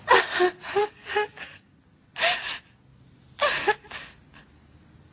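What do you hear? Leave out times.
A man gasping and groaning in strained, breathy bursts: a short one.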